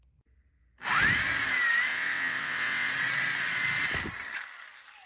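Black and Decker electric drill spinning up with a rising whine about a second in, then running steadily as its bit grinds through the bottom of a glazed ceramic flower pot, fading away after about three seconds.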